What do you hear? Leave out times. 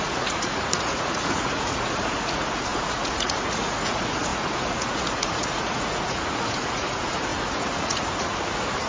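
Steady, gentle rain falling: an even hiss of drops with occasional sharper single drop ticks standing out.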